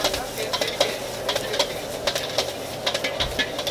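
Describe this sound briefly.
Metal ladle clanking and scraping against a wok as pork fried rice is stir-fried, over a steady sizzle of frying. The strikes come thick and fast.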